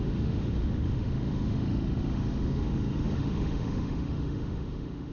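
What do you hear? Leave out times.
1964 Honda CA77 Dream's 305cc four-stroke twin-cylinder engine running steadily while the bike is ridden along, with wind rush over the on-bike microphone.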